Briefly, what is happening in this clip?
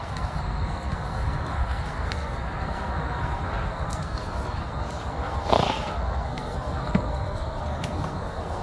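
Steady low wind rumble on the microphone.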